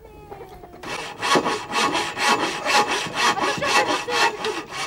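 Hand saw cutting wood in even back-and-forth strokes, about four a second, starting about a second in.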